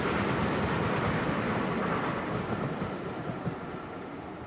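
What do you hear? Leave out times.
Coaches of a twelve-coach train rolling past, their wheels running on the rails, the sound fading steadily as the last coach goes by and the train draws away.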